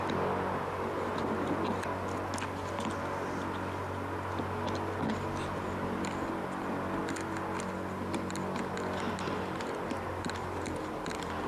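Small metal clicks and taps, scattered and irregular, of a cap and hand tool being worked at an aircraft oxygen fill port, over a steady low hum.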